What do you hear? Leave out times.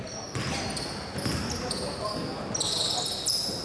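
A basketball being dribbled and bounced on a hardwood gym floor.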